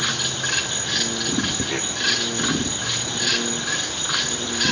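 Evening insect chorus of crickets: a steady high-pitched trill with chirps repeating about twice a second.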